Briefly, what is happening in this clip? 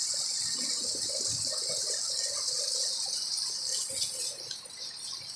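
A steady, high-pitched buzzing chorus of insects that swells and fades in waves.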